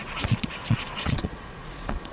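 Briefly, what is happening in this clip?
Stylus tapping and scratching on a pen tablet during handwriting.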